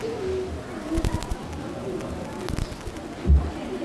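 Room noise in a hall between performances: scattered sharp clicks and knocks, faint low murmur, and a low thump about three and a half seconds in.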